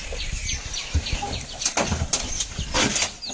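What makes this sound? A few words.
birds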